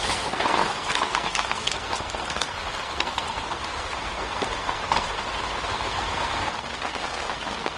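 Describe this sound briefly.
Steady heavy rain falling on a camping shelter's fabric roof, heard from inside. A few brief rustles of paper are heard.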